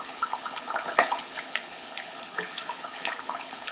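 Pork chunks frying in hot lard in a cast iron Dutch oven, with a steady scatter of small irregular pops and crackles, one sharper tick about a second in.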